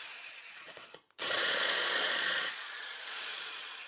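Electric drill with a 6 mm bit boring into the screw head that fastens a pressure cooker's handle, drilling the head away to free the handle. It runs, stops briefly about a second in, then starts again loudly and gradually eases off toward the end.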